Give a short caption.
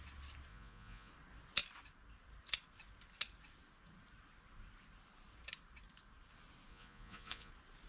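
Bonsai scissors snipping through Satsuki azalea roots.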